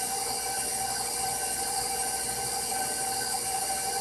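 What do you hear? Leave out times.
A KitchenAid Professional bowl-lift stand mixer whining steadily as its flat beater mixes thick pound cake batter.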